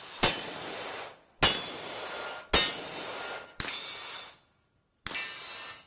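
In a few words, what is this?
gunshot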